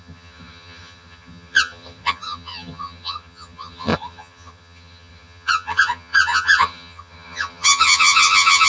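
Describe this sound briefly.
A plush crocodile dog toy squeaking as a puppy chews and tugs it: scattered single squeaks.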